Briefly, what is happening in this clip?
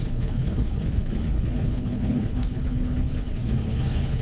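Tram running along its rails: a steady low rumble of wheels on track with a motor hum over it, and a few sharp clicks.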